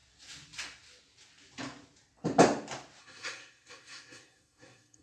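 Plastic cling film crinkling and rustling as it is handled in short bursts, with one louder knock about two seconds in.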